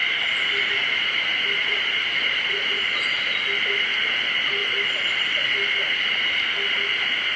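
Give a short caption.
Forest pond soundscape: a steady high-pitched chorus of calling animals.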